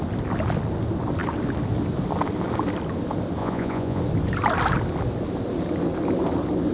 Kirchmöser Ost - Möserscher See, gentle waves
Kirchmöser, Brandenburg, gentle waves lapping at Möserscher See, wind coming from the east
(Sony PCM D50)
Brandenburg, Deutschland, 31 August 2022, 17:34